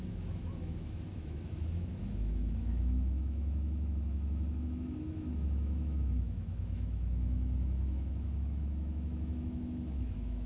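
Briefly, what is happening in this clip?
Interior sound of an ADL Trident 2 / Alexander Dennis Enviro 400 double-decker bus under way: the diesel engine's low rumble rising and falling several times as the bus accelerates and eases off, with road noise throughout.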